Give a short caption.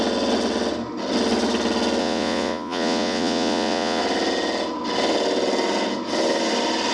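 Wood lathe starting up: a knock.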